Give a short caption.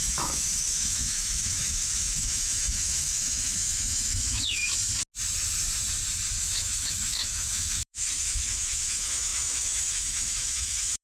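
Food cooking in a pot hisses steadily, with a few faint ticks.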